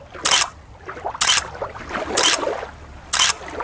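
A steady beat of short, loud swishing noises, about one a second, with softer rustling and watery noise between them.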